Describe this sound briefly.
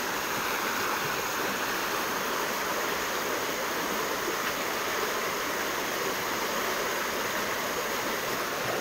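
Shallow stream rushing steadily over rocks in a riffle, a constant even wash of water noise.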